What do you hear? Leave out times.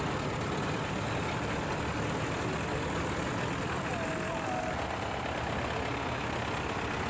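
Engines running steadily at idle in a dense background of mixed noise.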